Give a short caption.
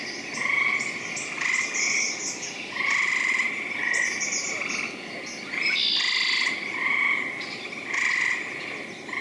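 Spring frog chorus.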